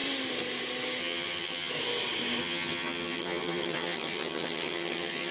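Cuisinart SmartPower Deluxe blender running on high, its motor spinning the blades through a thick milkshake of frozen fruit and ice cream in the 48-ounce glass jar. The motor's tone is steady at first, then drops lower and turns uneven with scattered clicks about three and a half seconds in.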